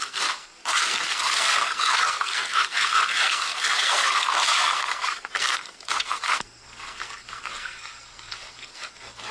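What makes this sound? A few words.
trowel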